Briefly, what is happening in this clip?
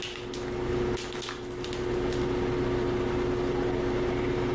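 Rust-Oleum camouflage aerosol spray paint can hissing in several short bursts as paint is sprayed through a cut-out stencil onto an airsoft rifle, over a steady low hum.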